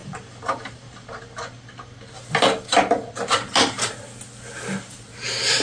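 RAM modules being pushed back into the memory slots of a Dell Inspiron 530 desktop tower: a few sharp plastic clicks and knocks about two and a half and three and a half seconds in as the sticks seat and the slot latches snap shut, with lighter handling ticks around them.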